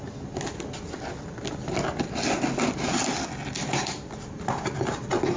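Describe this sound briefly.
Scissors cutting and scraping through packing tape on a cardboard shipping box: irregular snips, scrapes and cardboard rubbing.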